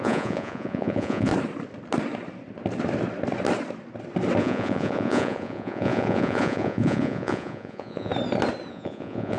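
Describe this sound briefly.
Many fireworks going off at once across the neighbourhood: a continuous rumble of distant bangs and crackling, with sharper, louder bangs scattered throughout.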